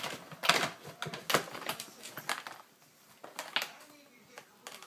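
Irregular clicks and knocks of hard plastic as a cat paws at a round plastic cat toy, with a few louder clacks in the first half and fewer later.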